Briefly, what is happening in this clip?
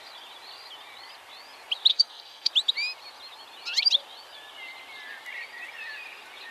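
European goldfinch calling: scattered short, high chirps and twitters.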